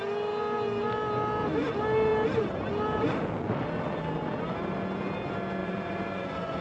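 Jet ski engine running at speed. Its pitch drops just after the start, wavers around the middle and rises and falls again near the end. Water rushes and sprays against the hull throughout.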